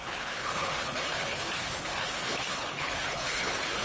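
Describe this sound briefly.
Ice hockey practice on an indoor rink: skate blades scraping across the ice with sharp clacks of sticks and puck now and then, and faint children's voices in the background.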